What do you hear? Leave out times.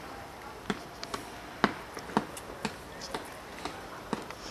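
Several cats eating cat food: irregular chewing and smacking clicks.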